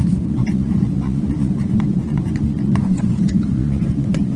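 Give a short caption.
Pen writing on lined notebook paper: faint, irregular scratching strokes of the tip on the page, over a steady low hum.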